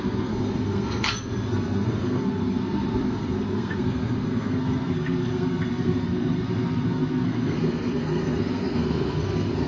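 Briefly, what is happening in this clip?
A steady mechanical hum from workshop machinery.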